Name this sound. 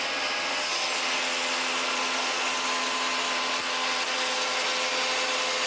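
shaper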